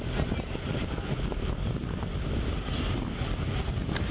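Wind buffeting the microphone over a steady low rumble on the open deck of a car ferry.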